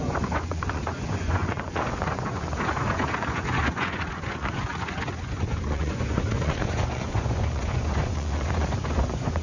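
Wind buffeting the microphone over the steady low drone of a speeding passenger boat's engines and the rush of its wake.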